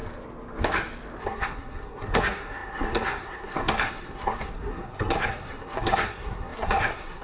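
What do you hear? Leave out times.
Yamaha YBR125 single-cylinder engine being turned over again and again for a wet compression test, with oil in the cylinder and a compression gauge in the spark plug hole.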